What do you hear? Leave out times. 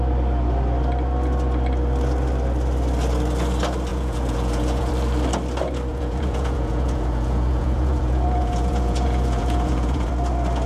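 Skid steer engine running under load with a steady hydraulic whine as its hydraulic-driven bush hog rotary cutter chews through brush.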